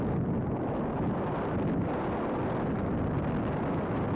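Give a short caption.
Loud, steady wind roar on the microphone of a camera riding along on a moving bike, with no breaks or changes.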